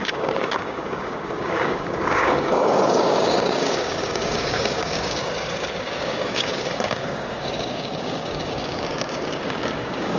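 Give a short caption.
Skateboard wheels rolling on smooth concrete, with sharp wooden clacks from tail pops and the board landing as flatground flip tricks are done, several times over.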